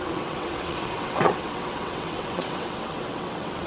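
Steady low hiss and hum of a car's cabin while it drives slowly, with one short knock about one and a half seconds in and a faint tick a little later.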